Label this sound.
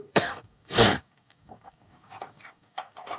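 cough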